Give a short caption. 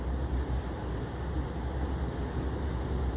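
Steady cabin noise of an airliner taxiing: a low rumble with an even hiss of engines and air over it, unchanging throughout.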